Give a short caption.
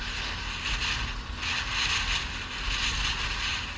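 ATV engine running steadily while the quad rides over a loose gravel track.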